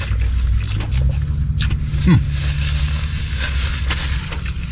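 Eating inside a parked car with the engine idling: a low steady rumble fills the cabin while a sandwich is chewed and its paper wrapper rustles. About two seconds in there is a short falling "mm" of appreciation.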